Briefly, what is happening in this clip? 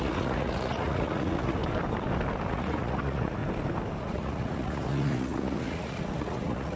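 Steady wind rush on the microphone of a moving road vehicle, with an engine running underneath.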